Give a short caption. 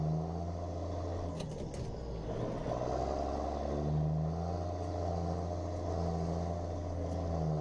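John Deere 7810 tractor's six-cylinder diesel engine running, heard from inside the cab, its pitch stepping up and down several times as engine speed changes.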